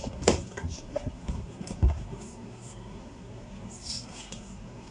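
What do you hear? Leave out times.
Packaging crinkling and rustling, with irregular knocks and thumps as items are packed into a cardboard carton.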